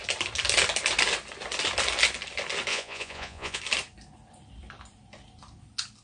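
Plastic snack packet crinkling and rustling as it is handled: a rapid crackle that thins to a few scattered clicks about three and a half seconds in.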